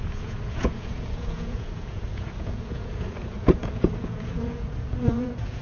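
Honey bees buzzing around an open hive, with brief hums as single bees pass close. A few sharp knocks and clicks come as the wooden frames are handled, the loudest a little past halfway.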